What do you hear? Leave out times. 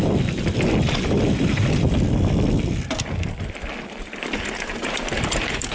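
Trek Remedy 8 full-suspension mountain bike riding over rock, with tyre noise and a low wind rumble on the helmet-mounted microphone.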